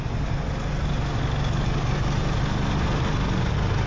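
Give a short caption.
Street traffic.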